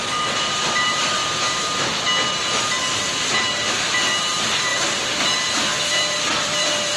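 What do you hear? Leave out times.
Southern Pacific 4449, a GS-4 4-8-4 steam locomotive, hissing steam steadily as it pulls slowly out.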